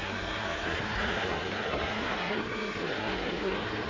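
Loud street traffic noise passing close by. About two and a half seconds in, an engine note rises and then holds steady.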